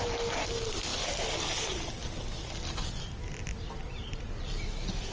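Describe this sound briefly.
A flying insect buzzing close by.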